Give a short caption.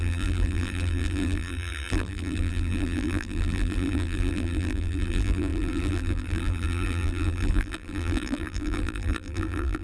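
Steady wind rumble on the camera microphone with the rolling and rattling of a mountain bike riding a dirt forest trail, and now and then short knocks over bumps.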